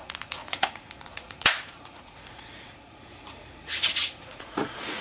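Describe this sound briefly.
Small plastic deli cup and its lid clicking and tapping as they are handled and closed, with scattered sharp clicks.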